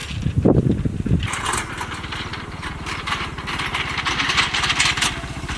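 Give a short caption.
Motorcycle pulling a trailer cart.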